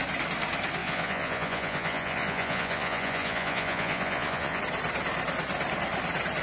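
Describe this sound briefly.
Tractor engine running under load with the clatter of a front-mounted reaper's cutter bar cutting standing wheat: a loud, steady mechanical noise.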